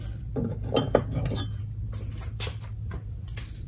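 Light metal-on-metal clinks and rattles as a heavy stainless-steel link-bracelet watch and a steel combination wrench are handled, a scattered run of sharp clicks over a low steady hum.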